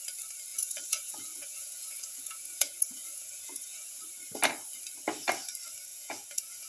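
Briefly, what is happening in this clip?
Sliced shallots sizzling in hot oil in a metal pan, with a steady hiss, while a spatula stirs them and scrapes and taps against the pan in frequent irregular clicks.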